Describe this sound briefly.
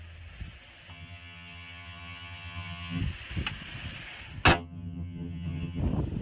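The hood of a 2012 Chevrolet Impala being slammed shut.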